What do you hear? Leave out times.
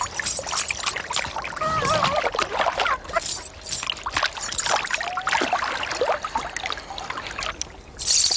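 Water splashing and sloshing in irregular bursts as monkeys are washed by hand in a river.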